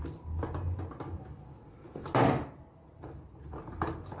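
Handling noise from an upside-down Cadence electric grill pan resting on a serving plate: a low rub and a few small taps, with one sharp knock about halfway through.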